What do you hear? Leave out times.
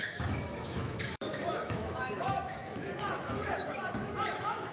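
Live high school basketball game in a large echoing gym: the ball bouncing on the hardwood, with players and spectators calling out throughout.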